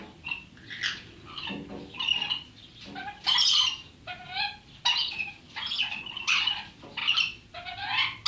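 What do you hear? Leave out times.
A pair of Goldie's lorikeets calling while they play: a quick run of shrill, screechy chirps and squawks that sweep up and down in pitch.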